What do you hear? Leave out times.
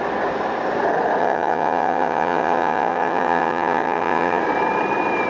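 Electric motors and gearboxes of radio-controlled model trucks and construction machines whining steadily, their pitch rising and falling several times as they speed up and slow down.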